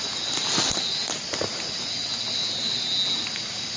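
Steady high-pitched chorus of night insects, with a few short crackling rustles about a second in.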